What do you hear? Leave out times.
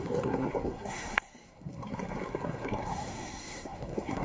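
Scuba diver breathing through a demand regulator underwater, heard muffled through a GoPro's waterproof housing.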